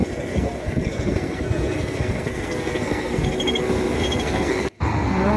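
Steady road traffic noise from passing vehicles, a low rumble of engines and tyres, with a brief dropout of sound near the end.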